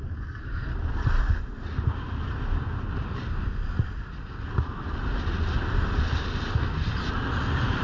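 Wind buffeting the microphone of a camera moving down a ski slope, with a steady rushing hiss and a few faint clicks.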